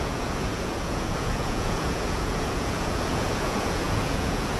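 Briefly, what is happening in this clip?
Rushing river water by the mill's wooden water wheels, a steady, even rush.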